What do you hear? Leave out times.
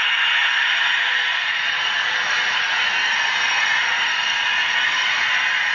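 N-scale model train running close by: a steady whirring rattle from the diesel locomotive and its passenger coaches rolling over the track.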